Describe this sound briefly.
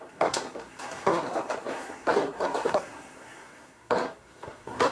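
Household recyclable waste (plastic and paper packaging, cans) being handled, crumpled and knocked.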